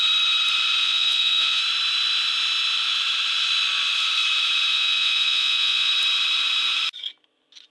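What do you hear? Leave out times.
Belt grinder running with a knife blade ground against the abrasive belt: a steady high whine with a grinding hiss.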